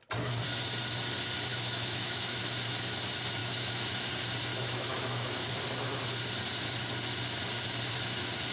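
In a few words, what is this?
lathe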